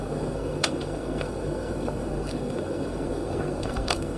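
A few isolated computer keyboard key clicks, the loudest about a second in, over near silence and a faint low hum.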